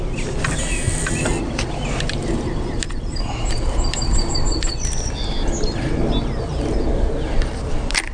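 Outdoor pond-side background with a few short bird chirps midway. About half a second in there is a brief high hiss as line pays off a baitcasting reel on a cast, and a single sharp knock comes near the end.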